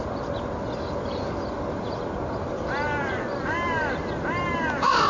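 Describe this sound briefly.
A crow cawing.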